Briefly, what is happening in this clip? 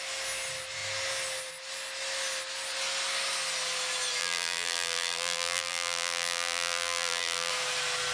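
Corded angle grinder with a green flap disc running steadily and grinding the steel face of a knife blade: a high, steady motor whine over the harsh rasp of the disc on metal. The whine sags slightly in pitch at times as the disc is pressed harder into the blade.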